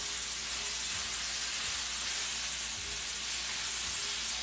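Beef sizzling as it fries in hot oil in a metal pan, a steady hiss, with a few faint knocks.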